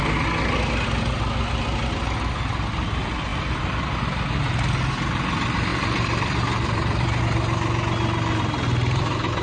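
Diesel tractor engine running steadily with a low even pulse, with a brief louder burst near the end.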